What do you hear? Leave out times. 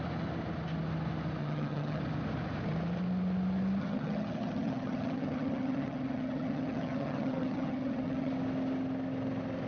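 Billy Goat Z3000 stand-on blower with its 35 hp Briggs & Stratton engine running steadily.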